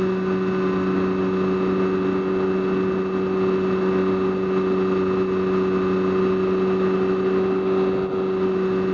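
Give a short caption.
Motor and propeller of an FPV model aircraft running at a steady cruise, heard from the onboard camera as a constant droning hum.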